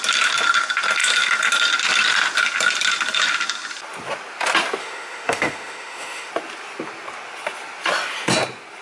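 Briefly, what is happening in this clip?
Ice cubes clinking against the inside of a glass as iced coffee is stirred.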